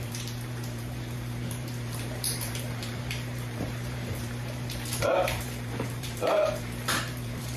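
An XL American bully dog gives two short calls, about five and six seconds in, with a weaker one just after, over a steady low hum.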